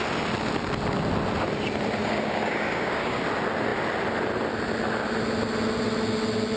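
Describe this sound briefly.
Bluebird tricopter in flight heard from its onboard camera: motor and propeller noise with wind rushing over the camera.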